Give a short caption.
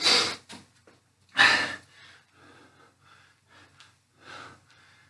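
A man breathing hard from exertion during single-leg squats.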